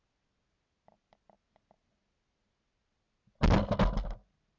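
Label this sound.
shotgun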